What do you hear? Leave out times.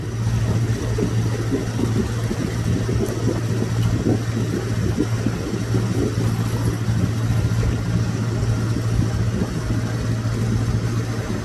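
Motor boat's engine running steadily while cruising, an even low drone heard from on board.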